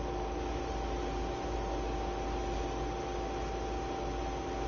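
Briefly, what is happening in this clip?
Large DC motor running steadily, a constant hum carrying two steady tones, with a couple of light clicks.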